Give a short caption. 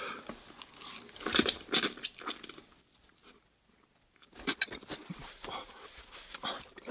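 A person chewing a mouthful of spicy instant noodles, with short wet smacks and clicks from the mouth.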